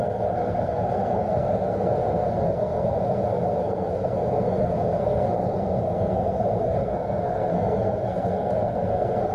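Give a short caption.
Steady, unbroken rushing drone of a backyard metal-melting furnace's burner running.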